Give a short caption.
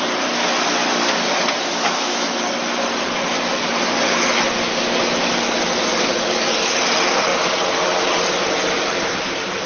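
Twin Honeywell turboprop engines of a Dornier 228-212 NG commuter plane running steadily as the aircraft taxis, a dense engine and propeller noise with several steady tones through it.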